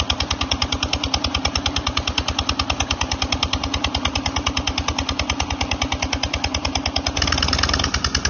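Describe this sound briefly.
An irrigation pump's engine running steadily with a fast, even chugging beat, over the rush of water gushing from the pump's outlet pipe into the pond.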